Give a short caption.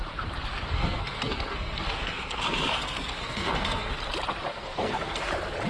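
Water slapping against a small boat's hull, with wind on the microphone and repeated short splashes as a hooked fish thrashes at the surface beside the landing net.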